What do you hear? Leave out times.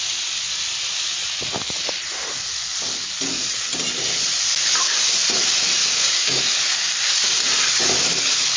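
Bitter gourd, potato and tomato sizzling in hot oil in a steel kadai, stirred with a steel spoon that scrapes and knocks against the pan.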